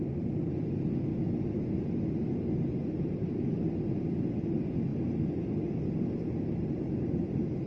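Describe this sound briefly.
Steady cabin noise of a passenger jet in flight: a loud, unchanging rumble of engines and airflow.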